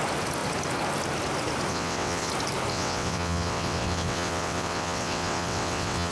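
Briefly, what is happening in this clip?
Steady running-water sound of water trickling and lapping at the shallow edge.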